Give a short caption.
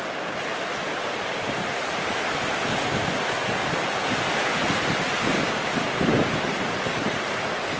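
Sea surf washing in over a rocky shore.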